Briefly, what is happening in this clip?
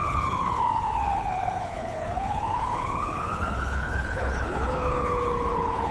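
Fire truck running.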